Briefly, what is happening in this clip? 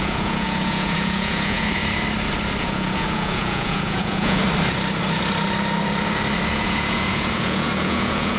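Quarter midget's single-cylinder Honda 160 engine running at low, steady revs, heard from on board as the car rolls slowly in line.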